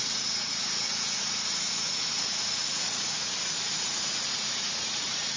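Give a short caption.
Wood-Mizer LT35 hydraulic sawmill running steadily under load, its band-saw blade cutting along a squared timber and throwing out sawdust.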